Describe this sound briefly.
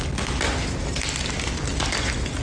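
Blocks of Cali Crush plain gym chalk crushed and crumbled by hand.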